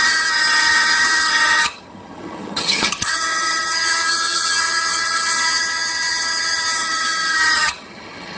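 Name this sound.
hydraulic pump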